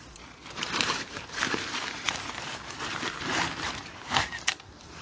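Rustling and crinkling of the table's black carry bag and wrapping as the rolled-up tabletop is pulled out and handled, with a few sharper crackles in between.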